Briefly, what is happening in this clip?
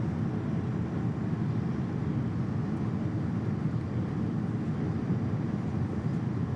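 Steady low roar inside a jet airliner's cabin during descent: engine and airflow noise heard from a window seat.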